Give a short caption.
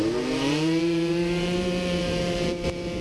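Onboard sound of a 50cc racing scooter's two-stroke engine held at high revs, with wind rushing past the microphone.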